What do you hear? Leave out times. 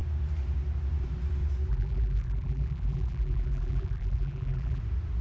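Power wheelchair driving along: a steady low rumble of its tyres rolling over a concrete floor, with the faint, slightly wavering whine of its electric drive motors above it.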